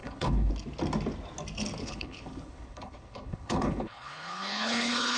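Screwdriver clicks and small knocks as a light switch is unscrewed and pulled from its wall box. About four seconds in, an oscillating multi-tool starts up, its whine rising in pitch and then holding steady.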